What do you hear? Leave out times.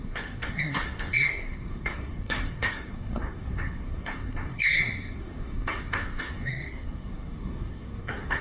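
Chalk writing on a blackboard: a string of short taps and scrapes, broken by brief high chalk squeaks.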